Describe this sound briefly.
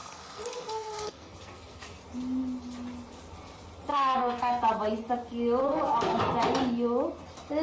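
Eggs sizzling on a flat iron pan.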